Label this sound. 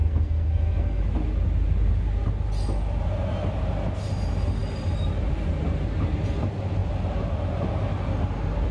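train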